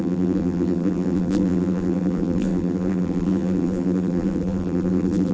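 Steady machine hum made of a few low pitches held constant, with faint clicks of cutlery against a plate now and then.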